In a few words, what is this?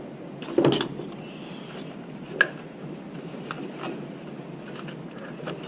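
electrical connector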